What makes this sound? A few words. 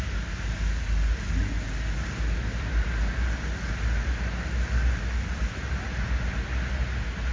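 vehicle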